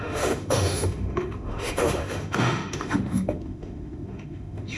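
Close-up mouth sounds of eating beef bone marrow, coming in soft bursts over the first few seconds, with one sharp click about two and a half seconds in and quieter after.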